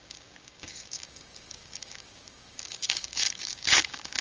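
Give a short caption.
The foil wrapper of a 2014 Topps Series 1 baseball card pack being torn open and crinkled by hand.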